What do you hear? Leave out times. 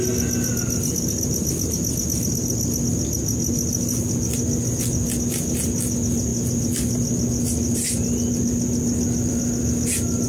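Crickets chirping in a steady high trill.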